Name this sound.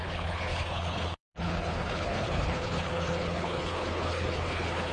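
tractor engine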